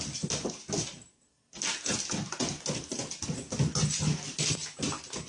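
Shiba Inu whimpering and growling as it spins after its tail, with a dense run of quick scratchy ticks from its claws scrabbling on a wooden floor. It goes briefly quiet about a second in, then carries on.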